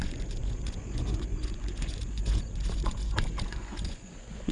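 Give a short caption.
Mountain bike rolling slowly along a dirt singletrack: tyres crunching on the trail and loose parts of the bike rattling and clicking over bumps, over a steady low rumble.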